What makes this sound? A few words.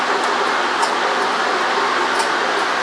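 wire stripping machine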